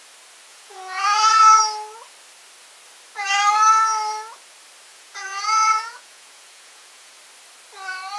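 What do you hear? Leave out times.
Domestic cat meowing.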